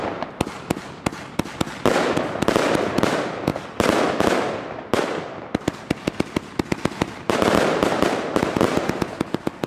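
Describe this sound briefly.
Magnum Santa Domingo 200-shot firework battery firing: a long string of shots, each bang trailing off in a fading hiss of the bursting stars.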